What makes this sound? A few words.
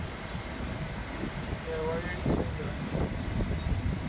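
car interior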